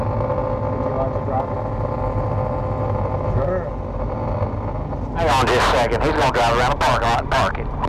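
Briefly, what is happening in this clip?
Caterpillar diesel of a Peterbilt 359 big rig running steadily at rest.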